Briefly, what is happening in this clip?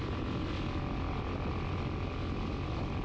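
Boat motor running steadily at an unchanging speed, with a constant hum and whine and a hiss of wind over it.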